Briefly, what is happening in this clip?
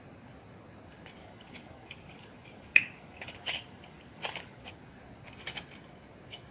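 Plastic switch modules clicking and snapping as they are pressed and seated into a plastic switchboard plate by hand. Irregular small clicks throughout, with a few sharper snaps.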